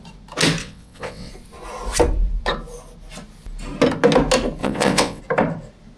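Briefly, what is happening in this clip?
Scattered clicks and knocks with bits of scraping as hands slide, seat and latch boards in the card slots of a Doremi ShowVault cinema server in a Christie projector, metal and plastic parts clicking into place.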